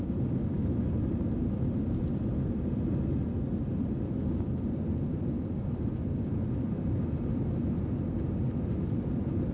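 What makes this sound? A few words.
jet engine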